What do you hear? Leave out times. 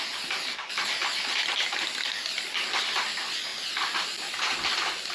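Aerosol can of plastic adhesion promoter spraying in a steady hiss.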